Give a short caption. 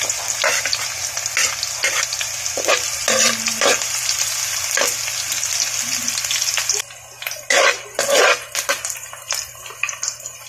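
Hot oil sizzling in a wok as garlic, onion, chilli and lemongrass are sautéed, with a metal ladle scraping and clinking against the pan many times.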